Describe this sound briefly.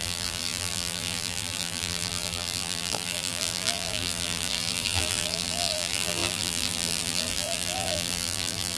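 Whole marinated fish frying in hot oil in a wok: a steady sizzle with many small crackles and pops.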